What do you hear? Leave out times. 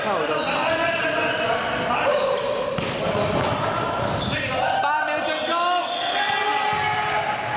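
Basketball game in play in a large echoing gym: a ball dribbled on the court floor with repeated bounces, sneakers squeaking on the floor in a few spots, and players' voices calling out.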